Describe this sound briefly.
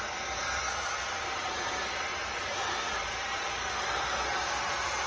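Electric heat gun with a flat concentrator nozzle running steadily, a constant blowing hiss with a faint steady whine, as it dries a joint-compound patch.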